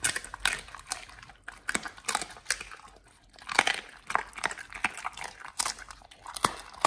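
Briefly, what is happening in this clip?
A dog chewing and smacking its mouth.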